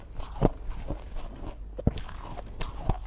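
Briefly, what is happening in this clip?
Close-miked biting and chewing of a flaky sheet of sweet ice: irregular crisp crunches and crackles, with a few sharper snaps scattered through.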